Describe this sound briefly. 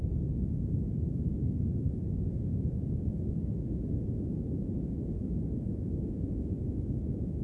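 Steady, muffled white noise with its high end filtered away, leaving a deep, even rush that does not change.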